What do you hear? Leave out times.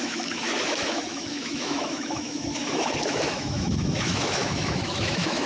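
Wind and lake water lapping, with a faint steady hum underneath and a few louder gusts or wave swells.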